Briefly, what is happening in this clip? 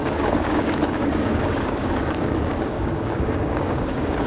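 Open tube-frame kit car driving past close by.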